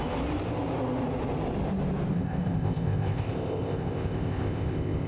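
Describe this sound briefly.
Several car engines and exhausts rumbling at low speed as a line of cars crawls past inside a covered concrete underpass; the low engine notes waver up and down slightly.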